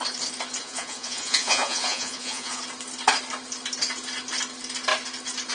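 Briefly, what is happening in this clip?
Tempura- and panko-coated sushi roll deep frying in hot oil: a steady crackling sizzle with scattered louder pops, over a faint steady hum.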